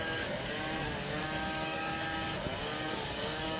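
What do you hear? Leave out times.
Small electric motor running continuously, driving the wooden gears of a wooden pendulum clock's transmission unit for testing.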